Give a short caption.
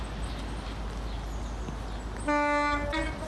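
Approaching InterCity 125 High Speed Train, its Class 43 diesel power car: a low rumble that grows steadily louder as it nears.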